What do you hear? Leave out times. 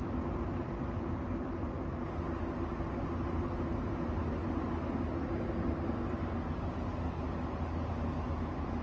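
Interior noise of a rubber-tyred Montreal metro Azur train running through the tunnel: a steady hum and rumble of motors and tyres.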